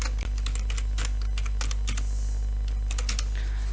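Typing on a computer keyboard: a run of irregular keystroke clicks, over a steady low electrical hum.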